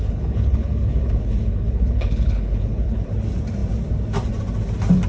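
A few light clicks and taps from handling a cardboard smartwatch gift box, over a steady low rumble of background noise.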